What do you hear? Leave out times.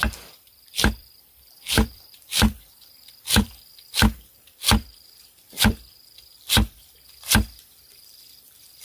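A cleaver slicing star fruit on a wooden chopping block, each cut ending in a sharp knock on the wood.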